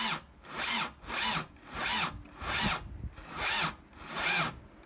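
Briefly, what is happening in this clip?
Isuzu diesel engine's starter motor cranking slowly on a run-down battery: about ten laboured turns, each a short whirring pulse, coming further apart as the battery weakens, and the engine does not catch.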